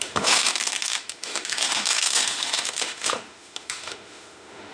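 Thin clear plastic toy wrapper crinkling and crackling as it is torn open by hand, in a dense run for about three seconds that then dies away to a few faint rustles.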